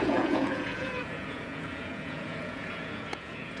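Toilet flushing: a loud rush of water that fades gradually as the bowl drains.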